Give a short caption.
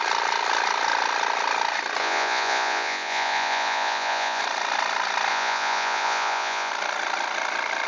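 Benchtop scroll saw running, its reciprocating blade cutting through a sheet of plywood as it is fed along a curved outline.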